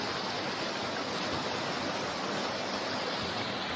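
Muddy floodwater rushing in a torrent down a street, a loud, steady rushing noise.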